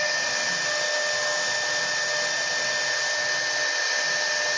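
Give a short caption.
CNC router spindle running at high speed as its bit engraves letters into a wooden board: a steady, loud whine over a hiss of cutting noise.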